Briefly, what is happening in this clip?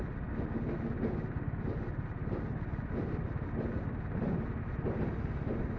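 Steady low rumbling noise.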